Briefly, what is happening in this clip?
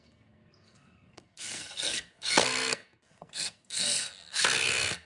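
Cordless drill driving screws into a wooden stool frame, in about eight short bursts of motor whine with brief pauses between.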